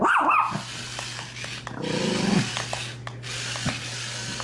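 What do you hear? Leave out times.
Maltese dog barking at a toy spider.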